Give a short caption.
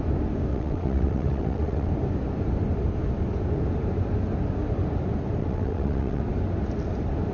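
Steady low rumble of escalators running in a deep underground railway station hall, an even drone with no change in level.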